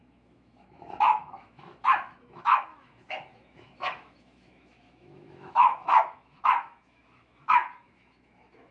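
English bulldog barking: short barks in two runs, five over about three seconds, then a short pause and four more.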